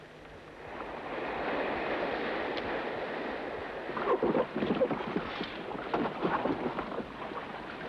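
Sea water washing and splashing against rocks: a hiss of surf that swells about half a second in, with irregular splashes and sloshes from about halfway through.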